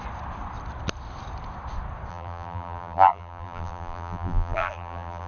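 A dog barks twice, about three seconds in and again a second and a half later, in excited barking at a calf.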